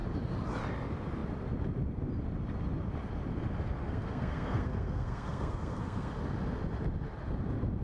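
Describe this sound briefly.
Wind rushing over a motorcycle-mounted microphone while riding at road speed, with the motorcycle's engine and tyre noise running steadily underneath.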